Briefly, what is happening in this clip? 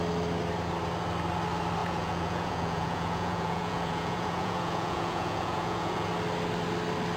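Engine and propeller of a light high-wing airplane in cruise, heard inside the cabin as a loud, steady drone.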